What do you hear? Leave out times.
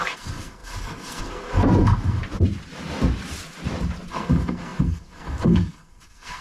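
Building a tarp-and-pole camp bed by hand on a straw floor. Straw, rope and canvas rustle, broken by a series of hard wooden knocks as the poles are moved and set down.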